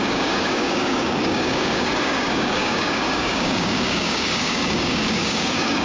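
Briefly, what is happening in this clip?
A long freight train of tank and hopper wagons rolls past close by, with a loud, steady rumble and clatter of wheels on the rails.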